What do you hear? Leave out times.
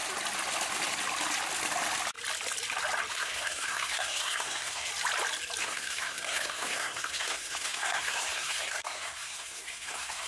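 Water trickling and splashing.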